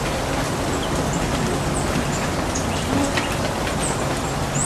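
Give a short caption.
Small songbirds chirping now and then in short, very high calls while feeding at a hanging seed feeder, over a steady low hum and hiss.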